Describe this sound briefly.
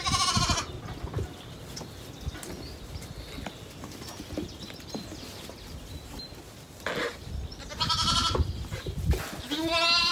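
Zwartbles lambs bleating: six high, wavering bleats in three pairs, with short quiet gaps between.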